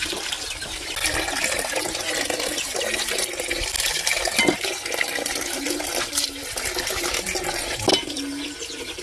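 Water splashing and sloshing with wet handling noises as a slaughtered chicken is plucked and dunked in a pan of hot water to loosen its feathers.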